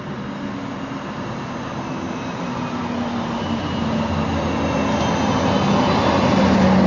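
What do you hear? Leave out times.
Electric street trams running on city track. A tram rolls close past.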